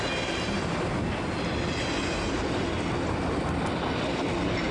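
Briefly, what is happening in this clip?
Freight train of multilevel autorack cars rolling past: a steady loud rumble of steel wheels on rail, with clickety-clack coming in repeating groups as the cars go by.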